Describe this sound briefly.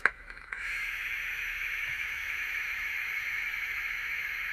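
Vape draw through a rebuildable atomizer's 3 mm air pin while the coil fires.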